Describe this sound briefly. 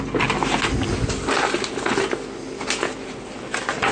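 Handling noise at a modelling bench: light clicks and knocks of plastic model parts being moved and set down on a cutting mat, with paper rustling as the instruction sheet is shifted.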